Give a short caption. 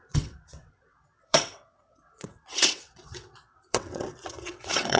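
Irregular knocks, scrapes and rustles of a phone being handled and moved about, several sharp bumps among them.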